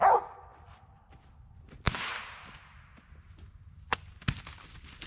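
A Mountain Cur gives one loud bark. About two seconds later a single sharp crack echoes through the woods, and two lighter snaps follow near the end.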